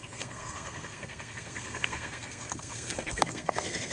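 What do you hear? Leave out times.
A dog panting steadily, close to the microphone.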